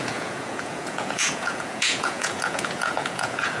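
Plastic pump dispenser on a skincare cream bottle clicking as it is pressed to dispense cream into a palm: a string of small sharp clicks, the loudest two about a second and two seconds in.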